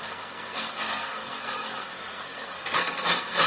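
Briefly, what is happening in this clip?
Hand chisel cutting into a square wooden blank spinning on a wood lathe, rough-turning it round: a rattling scrape that pulses in rapid repeated strokes as the tool bites, with a steady hum from the running lathe beneath.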